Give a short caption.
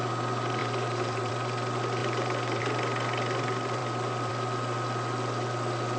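Vertical milling machine running.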